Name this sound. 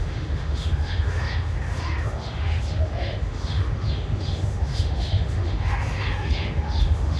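bird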